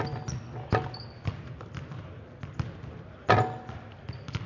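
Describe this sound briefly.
Basketballs bouncing on a hardwood gym floor during warm-ups: irregular thuds from several balls, with short high squeaks of sneakers and a murmur of voices in the large hall.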